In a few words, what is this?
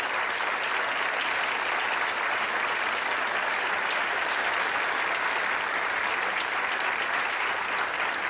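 applause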